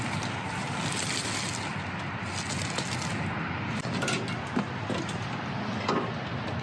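Footsteps crunching on wet gravel: a steady rustling crunch with a few sharper clicks.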